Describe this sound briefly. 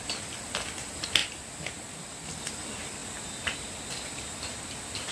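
Scattered light clicks and taps at irregular intervals over a steady background hiss.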